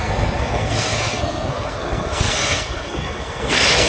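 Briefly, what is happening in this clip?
Narrow-gauge steam locomotive working slowly.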